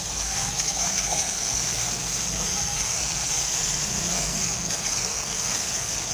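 Onion-tomato masala sizzling in hot oil in a kadai while it is stirred with a metal spatula: a steady hiss, the masala cooked to the point where the oil separates.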